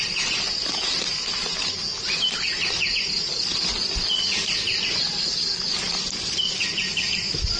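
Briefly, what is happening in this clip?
A steady high-pitched insect drone, with scattered short chirps, over crackly rustling of dry leaves and twigs as gloved hands dig mushrooms out of the forest floor.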